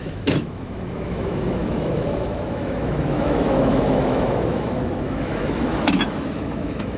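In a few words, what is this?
truck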